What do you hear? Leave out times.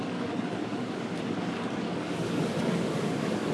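Automatic car wash spraying water and running its brushes over a car, heard from inside the cabin.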